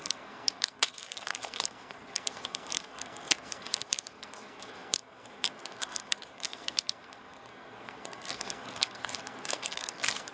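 Foil booster-pack wrapper crinkling and crackling in quick, irregular snaps as it is worked open by hand, carefully, so as to keep the pack intact.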